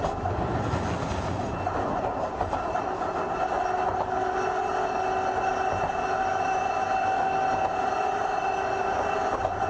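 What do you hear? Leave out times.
Hankai Tramway Type 351 tram (car Mo 354) running, heard from inside the car: the steady rumble of wheels on rail with some clattering over the track.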